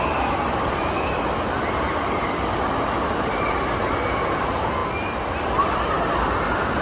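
Water rushing steadily out of a water-slide tunnel into a shallow splash-down runout, with faint voices in the background.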